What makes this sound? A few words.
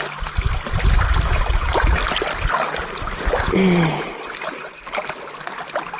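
fish handling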